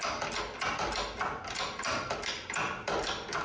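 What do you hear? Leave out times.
Engine hoist letting down the rear of a race truck.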